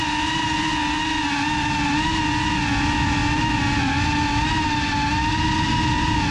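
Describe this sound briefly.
Motors and propellers of a GEPRC Cinelog35 3.5-inch ducted FPV quadcopter whining at a steady pitch that wavers slightly with throttle, over a rush of prop wash.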